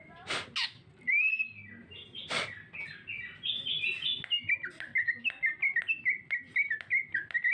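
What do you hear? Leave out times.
Female greater green leafbird (cucak ijo) singing: a long, busy run of quick chirps and warbled notes.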